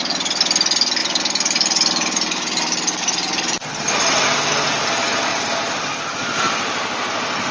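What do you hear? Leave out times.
Small motorboat engines running.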